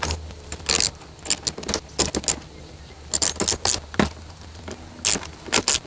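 Light metallic clicks and scrapes of small nuts and a socket tool being fitted onto the mounting studs of a tractor's fuel tank sender, coming in short irregular clusters.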